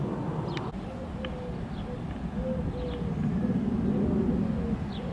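Outdoor ambience of birds calling: a run of short, lower-pitched repeated notes with a few brief high chirps, over a steady low rumble. A single sharp click about half a second in.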